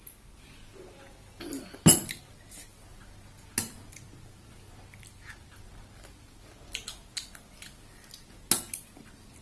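A glass tumbler set down on a table with a sharp knock about one and a half seconds in. After it come quieter clicks and knocks of a metal spoon in a ceramic bowl, and soft chewing.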